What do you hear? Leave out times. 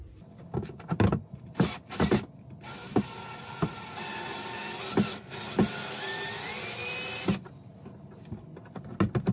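Cordless drill backing screws out of a wooden access panel.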